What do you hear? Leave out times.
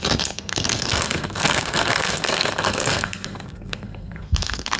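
Plastic candy bags crinkling as they are handled, in repeated bursts.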